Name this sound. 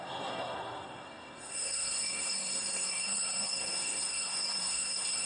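altar bell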